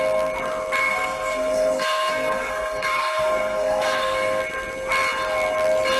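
Church tower bell tolling, struck about once a second, each stroke's tone ringing on between strokes.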